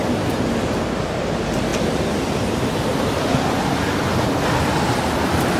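Steady rush of wind and surf in rough weather, an even noise without breaks.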